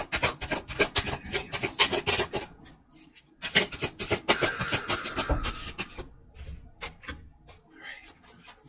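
A deck of tarot cards being shuffled by hand: two quick runs of crisp flicking and sliding card sounds with a short pause between, thinning out to scattered clicks toward the end.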